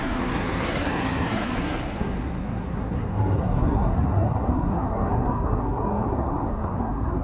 Berlin: Vermessungspunkt Friedelstraße / Maybachufer - Klangvermessung Kreuzkölln ::: 04.01.2012 ::: 01:46
Berlin, Germany, 4 January, 01:46